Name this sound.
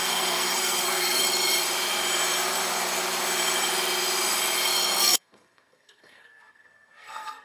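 file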